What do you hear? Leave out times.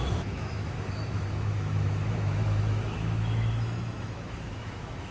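Low, steady rumble of road traffic.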